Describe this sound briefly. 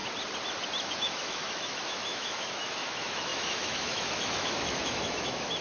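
Waterfall rushing steadily. Over it, a small bird sings long runs of quick, high chirps in several bouts.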